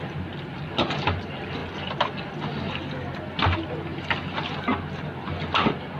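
Hands squelching and slapping chicken pieces in a thick yogurt-and-spice marinade while kneading it in. The squishes come irregularly, a few seconds apart, with the loudest about five and a half seconds in.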